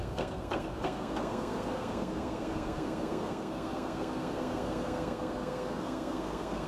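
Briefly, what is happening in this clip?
Water rushing steadily through the dam's spillway bays.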